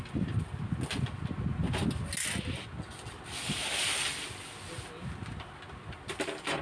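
Metal drafting rulers being handled on a paper pattern: a few sharp clicks as they are set down and a brief scrape as one slides across the paper about three and a half seconds in, over a low, uneven background rumble.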